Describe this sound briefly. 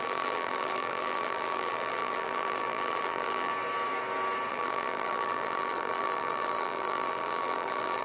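Brown & Sharpe Micromaster surface grinder running, its wheel grinding the tops of metal spacers flat on the magnetic chuck: a steady whine of several tones over a grinding hiss.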